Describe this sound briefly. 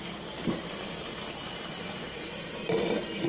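Freshwater crayfish simmering and sizzling in a pan of sauce, a steady hiss.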